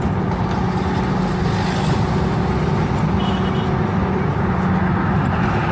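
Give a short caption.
A motor vehicle's engine running with a steady low drone.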